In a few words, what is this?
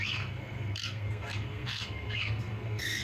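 conure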